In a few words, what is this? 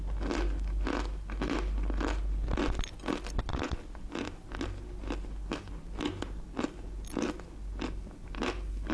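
chewing chalk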